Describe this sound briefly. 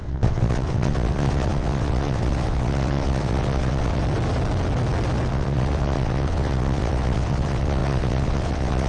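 Fireworks barrage.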